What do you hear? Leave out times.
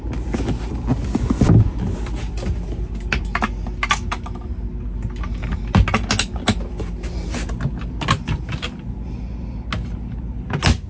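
Scattered clicks and knocks of cabin doors, cabinet doors and fittings being handled, with brief rustling, over a steady low hum.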